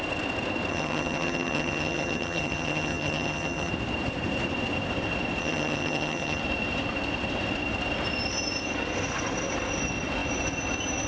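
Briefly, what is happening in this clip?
British Rail Class 20 diesel locomotive, with its English Electric eight-cylinder engine, approaching and running past.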